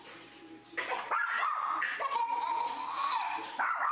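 Small dog whining in long, drawn-out, wavering tones that start suddenly about a second in and go on in a few held stretches.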